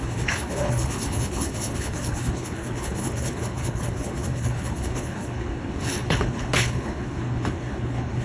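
Spice shaker shaken rapidly, a quick patter of many light ticks, followed by two sharp clicks past the middle. A low steady hum runs underneath.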